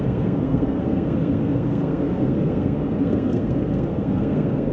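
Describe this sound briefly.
A car driving at steady speed: a continuous rumble of tyres and engine.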